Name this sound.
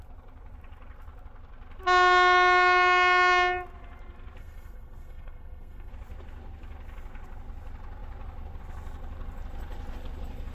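diesel locomotive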